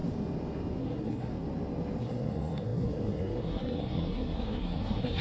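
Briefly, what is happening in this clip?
Toronto streetcar running between stops, heard from inside the car: a steady rumble of wheels on rail with a steady motor hum.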